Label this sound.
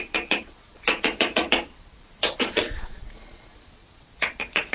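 cats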